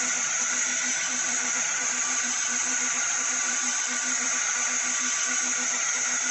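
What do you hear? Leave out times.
Sculpfun S30 Pro diode laser engraver at work: a steady fan hiss.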